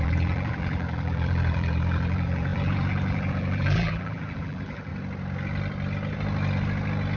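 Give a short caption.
Kubota DC-70 combine harvester's diesel engine running as it drives along a levee, its note rising and falling with speed and load.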